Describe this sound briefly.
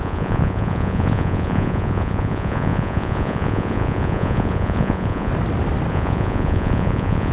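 Steady low rumble of wind buffeting the microphone and tyre noise from a car driving at road speed, without a break.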